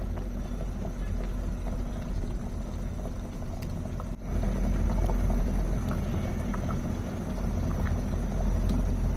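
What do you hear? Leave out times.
Beef and potato curry boiling in a pot, a steady faint bubbling.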